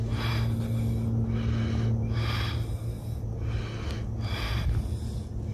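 Breathing close to the microphone, a soft puff of breath about once a second over a steady low hum. A low bump on the microphone about five seconds in.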